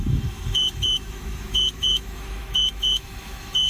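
Drone's low-battery warning: a high double beep repeating about once a second, over a low rumble that swells briefly at the start.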